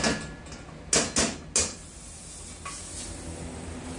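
A metal spoon scraping and knocking against a pot as margarine is spooned into it, in a few short loud strokes at the start and again just after a second in. The margarine then sizzles faintly in the pot, which is hot enough to risk burning it.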